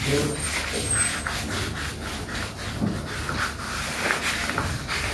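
Cloth duster wiping chalk off a blackboard: soft, repeated rubbing strokes back and forth across the board.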